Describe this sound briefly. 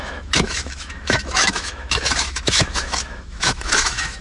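Digging by hand in a dump of soil, broken glass and crockery: a tool scraping and striking in quick, irregular strokes, over a steady low rumble.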